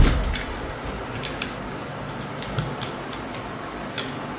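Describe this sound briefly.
Utility knife cutting the packing tape along a cardboard box's seam, with handling noises.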